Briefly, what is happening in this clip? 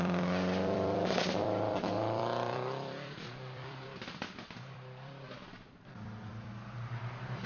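Rally cars at full throttle passing close on a loose gravel stage, one after another, engines revving up and dropping back with each gear change, tyres scrabbling through the gravel. The sound breaks off abruptly a few times between passes.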